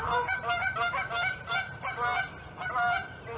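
A flock of geese honking: a dense, continuous run of short, overlapping calls that eases off a little in the middle.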